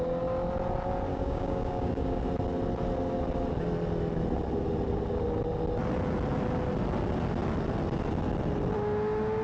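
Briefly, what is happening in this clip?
Superbike inline-four engine running at high revs at speed.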